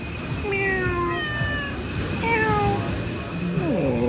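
Ginger cat meowing about four times in a row while being petted, the last call lower and longer.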